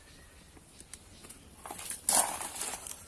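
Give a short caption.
Thin split bamboo strips being handled and gathered for weaving.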